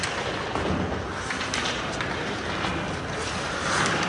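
Ice hockey arena during play: a steady wash of skates scraping on the ice and rink noise, with a few sharp knocks near the start and a swell of noise near the end.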